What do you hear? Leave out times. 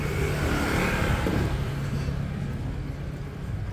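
Street traffic of small motorbikes passing close by, engines running.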